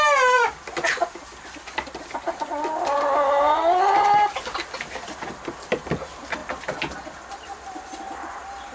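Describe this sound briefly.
Chickens clucking in a coop.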